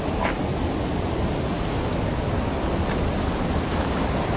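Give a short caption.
Steady rushing of a swollen river, with wind buffeting the microphone. A few faint ticks of bare feet and hands on rock and grass come through it.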